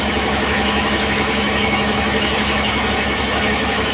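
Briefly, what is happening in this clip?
An engine running steadily at constant speed for the whole stretch, with no change in pitch or level.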